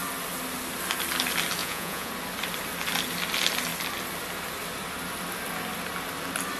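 Ice cubes clinking and rattling in a plastic cup of iced fizzy drink as it is picked up, in two short bursts over a steady fizzing hiss, with a low hum from the room.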